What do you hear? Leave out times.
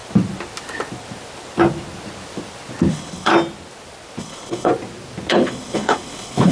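A large knife cutting potatoes on a wooden board.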